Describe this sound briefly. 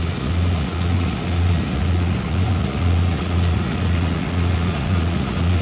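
Kubota combine harvester running while cutting rice.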